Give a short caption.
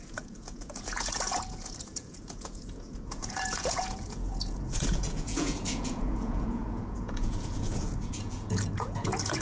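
Eurasian magpie bathing in a shallow dish of water: short, irregular bursts of splashing and wing flutters, on and off.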